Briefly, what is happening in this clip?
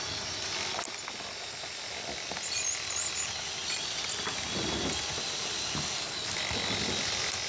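Motors and gear trains of a Lego Mindstorms robot dog whirring as it moves its legs, with a couple of sharp clicks.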